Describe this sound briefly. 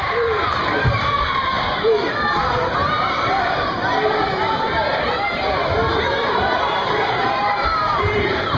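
Spectators shouting and cheering, many voices overlapping without a break.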